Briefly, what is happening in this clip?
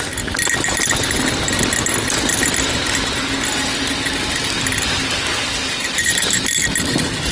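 Mountain bike rolling fast over dirt singletrack.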